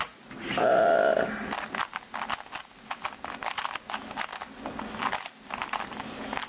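Plastic 2x2 Rubik's cube being turned by hand: quick, irregular clicking and clacking as its layers snap round through an algorithm. About half a second in, a short voiced hum is the loudest sound.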